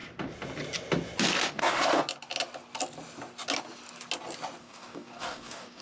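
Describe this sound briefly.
Hand ratchet and socket working the stator support bolts out of a 47RE/48RE transmission pump: irregular clicks and metal-on-metal clinks.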